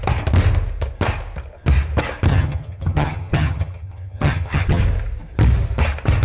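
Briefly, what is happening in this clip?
Leather speed bag being punched in the trapping drill, struck through as it swings away and the punch pulled as it swings back.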